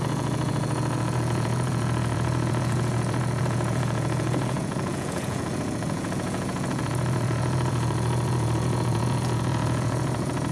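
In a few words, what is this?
boat engine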